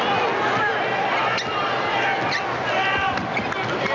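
Basketball being dribbled on a hardwood court amid a steady arena crowd din, with short high squeaks from sneakers.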